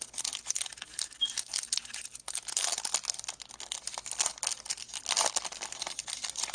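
A Yu-Gi-Oh! foil booster pack wrapper crinkles and tears as it is ripped open by hand, with irregular crackles and rustles.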